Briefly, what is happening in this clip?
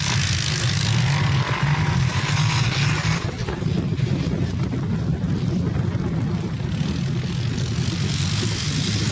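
Quad bike (ATV) engines running and revving steadily.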